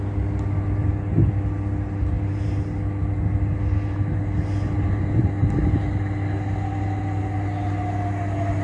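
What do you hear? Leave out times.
Steady electrical buzzing hum from a trackside substation beside the overhead-wire railway.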